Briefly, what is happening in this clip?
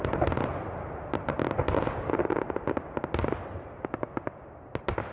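Aerial firework shells bursting one after another, each a sharp boom with a long rolling echo.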